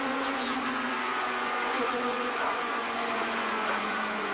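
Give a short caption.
Turbocharged Honda K22 four-cylinder race engine under hard acceleration, heard from inside the cockpit.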